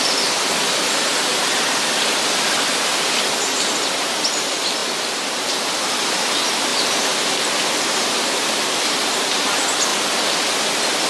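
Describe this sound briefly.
Steady, even rushing outdoor nature ambience, with faint short high chirps now and then.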